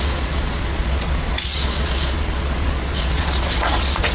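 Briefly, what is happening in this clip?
Thin paper page of a softcover coloring book being turned by hand.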